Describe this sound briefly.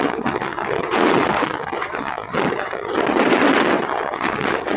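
Wind rushing over the microphone in gusts, with a Honda CB Shine's single-cylinder engine running underneath as the motorcycle cruises at road speed.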